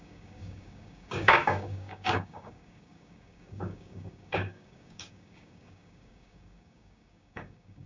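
Metal wire dish rack and its base tray knocking and clattering as they are handled and fitted together: a cluster of loud knocks about one to two seconds in, then a few lighter scattered clicks.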